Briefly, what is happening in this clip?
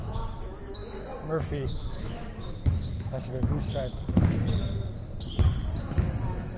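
Basketball game sounds in a gym: a ball bouncing on the hardwood floor, sneakers squeaking, and players and coaches calling out, all with the echo of a large hall.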